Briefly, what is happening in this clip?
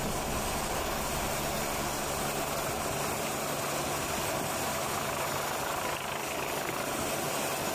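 Helicopter turbine and rotor noise.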